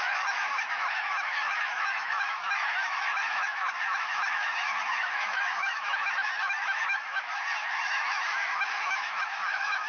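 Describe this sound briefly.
A flock of geese honking in flight.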